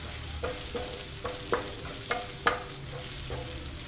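Wooden spatula stirring sliced onions, tomato and ginger-garlic paste as they fry in oil in a non-stick pan, with a light sizzle and a series of short knocks of the spatula against the pan, the loudest about halfway through.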